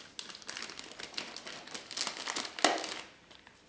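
Clear plastic film wrapping crinkling and rustling as it is pulled off by hand, in irregular bursts with a louder crackle just before three seconds in. It dies down near the end.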